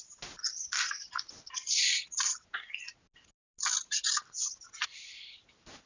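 Sheet of construction paper being picked up and handled, giving faint, scattered rustles and crackles with a couple of sharp clicks.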